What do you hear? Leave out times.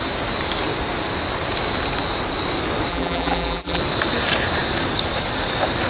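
Steady high-pitched chirring of insects, with a few faint clicks scattered through it.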